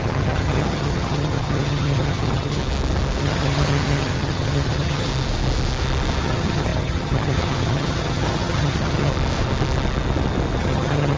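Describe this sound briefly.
Yuneec Typhoon G hexacopter's electric motors and propellers, heard from the camera on board, humming steadily in a hover.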